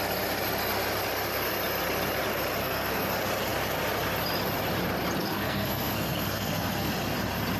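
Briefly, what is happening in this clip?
Borum Master thermoplastic line marking machine running as it lays a road line.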